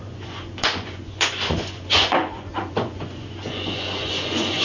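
A quick run of sharp knocks and clicks as a plastic seasoning shaker is shaken, tapped and set down, followed by a soft hiss near the end.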